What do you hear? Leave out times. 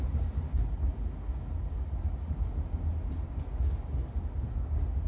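Cable-pulled airport people-mover tram running on steel rails, heard from inside the car: a steady low rumble.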